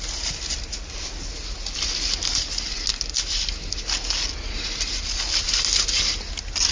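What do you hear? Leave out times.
Lettuce leaves being torn off the plants by hand, with the plastic bags around the soil crinkling.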